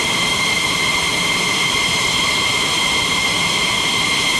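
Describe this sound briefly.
F-16 jet engine running on the ramp.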